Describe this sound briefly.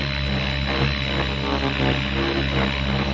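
RC helicopter flying tic-tocs: its rotor and motor hum steadily with a thin high whine over a rushing noise, with small swells as it rocks between nose-up and level.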